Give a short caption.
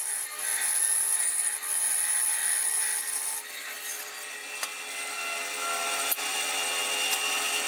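Benchtop bandsaw running and cutting through a thick block of wood.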